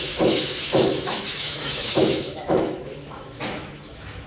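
A jet of water gushing from a wall tap's hose and splashing onto the floor and a hanging sheep carcass. It cuts off about two and a half seconds in.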